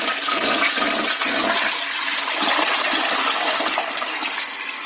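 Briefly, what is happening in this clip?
A 2011 Crane Plumbing Rexmont toilet flushing.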